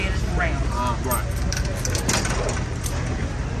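Busy store's background sound: faint talk of other people in the first second or so over a steady low hum, with a few light clicks.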